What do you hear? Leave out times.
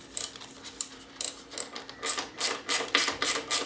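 Hand ratchet clicking as bolts are run down, with scattered clinks and knocks of tools and metal parts.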